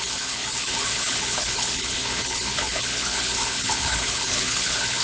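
Steak searing with sliced red onions and mushrooms on a hot stovetop griddle: a steady frying sizzle.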